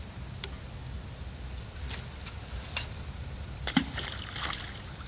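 Feeder rod being cast: a swish and hiss as the line runs off the spinning reel, then the feeder landing in the river with a splash about four seconds in, followed by a brief rustle.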